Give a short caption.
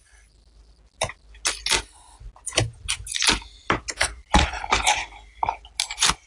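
Hands pressing small set pieces out of a flexible silicone mold and dropping them onto white slime: a run of irregular sticky clicks and crackles.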